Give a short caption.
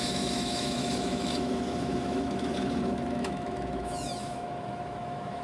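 Benchtop drill press running with a steady motor whine, its bit boring holes into a small strip of wood. There are two spells of cutting.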